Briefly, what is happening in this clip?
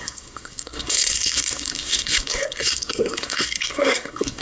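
Close-miked chewing of homemade pizza: irregular crunching bites and wet mouth sounds.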